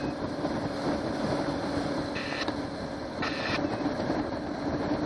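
Johnson 90 hp V4 two-stroke outboard motor running steadily at speed, a constant drone under way.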